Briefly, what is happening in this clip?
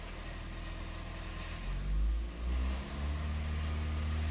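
2011 Ford Fiesta's 1.6-litre four-cylinder engine revved in park.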